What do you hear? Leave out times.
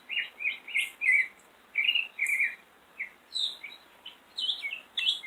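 Small songbirds chirping and calling almost without pause, a steady stream of short, high, varied notes.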